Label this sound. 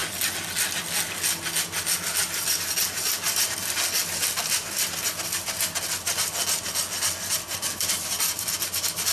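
sieve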